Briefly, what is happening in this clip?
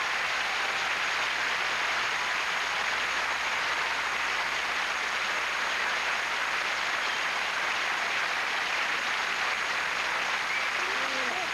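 Studio audience applauding steadily, with a few faint voices heard among the clapping.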